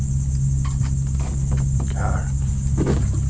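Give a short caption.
A steady high-pitched insect trill carries on throughout over a low steady rumble.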